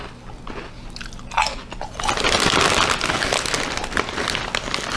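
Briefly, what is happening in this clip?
Ruffles ridged potato chips being bitten and chewed. Crisp crunches and crackling chews run on throughout.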